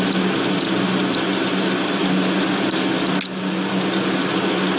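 Steady low hum with hiss in the recording, with one sharp mouse click about three seconds in.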